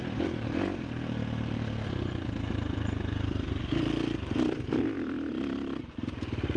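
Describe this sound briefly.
Husqvarna FX350's four-stroke single-cylinder dirt bike engine running under load, its revs rising and falling with the throttle while riding. Scattered sharp knocks and clatter come through as the bike goes over rocks.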